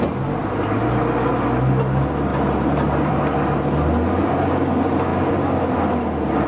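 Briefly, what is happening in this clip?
Diesel engine of the Botchan Ressha replica steam locomotive running under way, over the rumble of its wheels on the rails.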